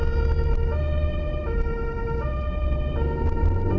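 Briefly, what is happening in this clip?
German two-tone emergency siren (Martinshorn) on a medical transport vehicle during a blue-light run, heard from inside the cabin.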